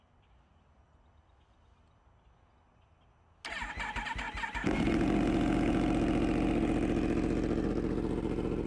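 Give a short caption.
Yamaha R1 inline-four engine cold-started.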